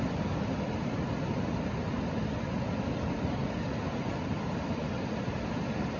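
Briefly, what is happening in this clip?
Ocean surf: a steady, low roar of waves breaking offshore, swelling slightly now and then, with shallow water washing over the sand and around the rocks.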